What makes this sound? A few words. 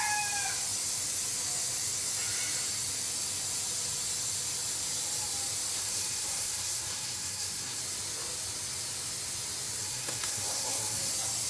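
rooster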